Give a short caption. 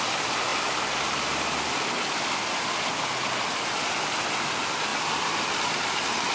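Fountain jets splashing into a basin: a steady, dense rush of falling water.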